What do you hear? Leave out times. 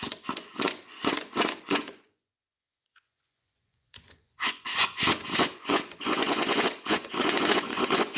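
Ingersoll Rand pneumatic impact wrench hammering on the reverse-threaded nut that holds the wet clutch on the crankshaft, in two bursts.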